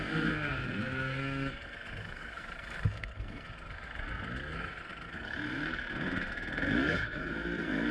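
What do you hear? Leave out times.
Dirt bike engine revving, its pitch rising and falling again and again as the throttle is worked.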